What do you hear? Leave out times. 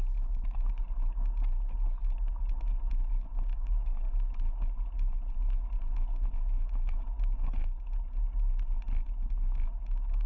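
Wind buffeting the microphone of a mountain-bike rider descending at speed, with the tyres and bike rattling over the trail: a loud, steady low rumble with scattered clicks.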